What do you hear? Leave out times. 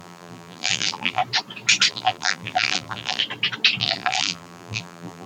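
Quick, irregular light clicks and taps in two runs.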